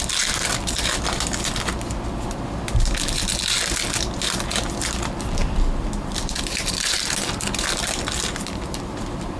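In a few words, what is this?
card pack wrapper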